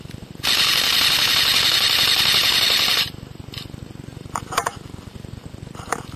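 Airsoft electric rifle firing one long full-auto burst of about two and a half seconds, a very rapid string of shots starting about half a second in. Two short sharp cracks follow a little later.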